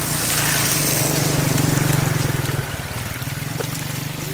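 A small engine drones steadily, growing louder around the middle and then easing back.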